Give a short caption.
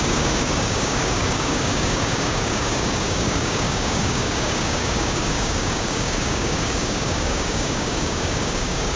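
Fast-flowing brook rushing over rocks in white water, a steady, even rush of water.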